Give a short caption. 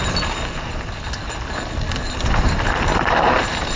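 Mountain bike riding over a dirt singletrack: tyres on dirt, the bike rattling and knocking over bumps, and wind rumbling on the camera microphone.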